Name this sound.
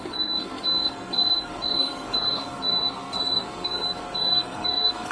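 warning alarm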